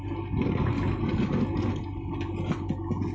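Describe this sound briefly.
JCB 3DX backhoe loader's diesel engine running under load as the backhoe bucket digs into a soil heap, with clanks of the bucket and arm and the rattle of dirt and stones.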